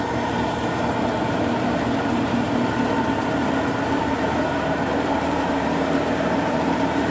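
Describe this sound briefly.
Diesel engine of a heavy tanker truck running steadily under load, over a steady hiss.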